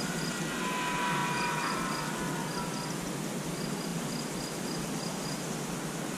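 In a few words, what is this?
cricket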